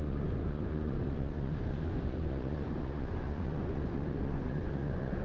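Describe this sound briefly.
A crew boat's engines run steadily under way, a constant drone with a low hum, mixed with wind buffeting the microphone and water rushing past the hull.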